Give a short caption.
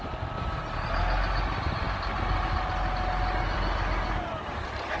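A 1999 Kenworth single-axle grain truck's diesel engine running, with several short air-brake hisses.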